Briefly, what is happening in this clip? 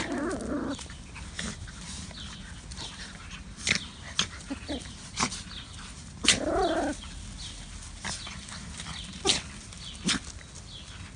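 Miniature schnauzer puppies and dogs at play, giving a few short yips and growls.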